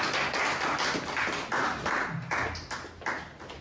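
A small group of people clapping, several irregular claps a second, thinning out and dying away near the end.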